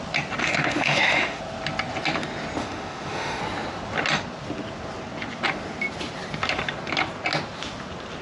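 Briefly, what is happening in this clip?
Irregular clicks and short runs of clinking from metal transmission parts being handled and fitted, as the Honda Prelude gearbox's shift lever assembly is set into its selector housing on the case.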